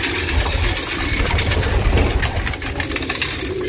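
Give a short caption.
A flock of racing pigeons cooing on and off throughout.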